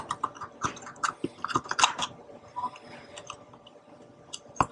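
Oyster knife scraping and clicking against a Pacific oyster's shell as its tip is worked into the hinge to pry it open: a run of small, irregular crunches and clicks, with a sharp knock near the end.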